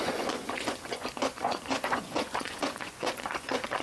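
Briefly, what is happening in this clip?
Close-miked chewing and crunching of kimchi fried rice, with wet mouth sounds and many small clicks.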